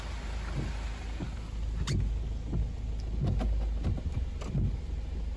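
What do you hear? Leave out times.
Low, steady rumble of a car driving, heard inside the cabin.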